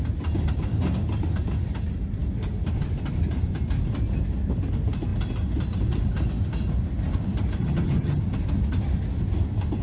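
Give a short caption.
Freight train gondola cars rolling past.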